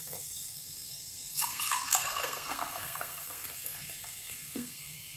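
Clear fizzy soda poured from a plastic bottle into glasses, faintly splashing and fizzing as it foams up over the salt and sugar in the glass.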